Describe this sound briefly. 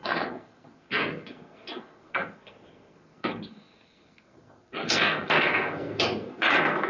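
Table football table in play: a run of separate knocks and clacks as the ball is struck by the rod-mounted figures and rebounds around the table.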